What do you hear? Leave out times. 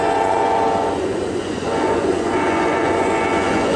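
Amtrak passenger train passing at speed.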